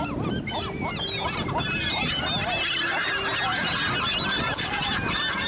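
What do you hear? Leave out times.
A flock of gulls calling and squawking all at once as they squabble over food.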